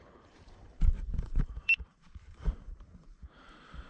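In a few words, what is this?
shotgun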